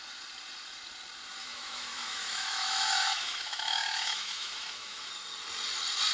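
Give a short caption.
Off-road dirt bikes riding through a shallow river ford: engine noise mixed with splashing water, swelling and fading over and over as the bikes pass through.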